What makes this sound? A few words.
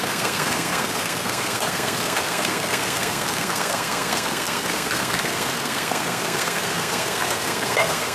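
thunderstorm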